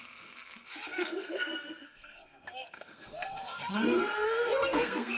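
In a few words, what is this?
voices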